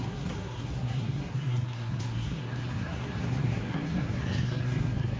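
A motor vehicle engine running close by, a steady low hum that wavers slightly.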